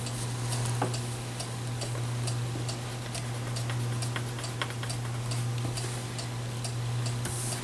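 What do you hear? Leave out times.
Colored pencil working on paper over a wooden table: faint, light ticks and scratches at an uneven pace, over a steady low hum.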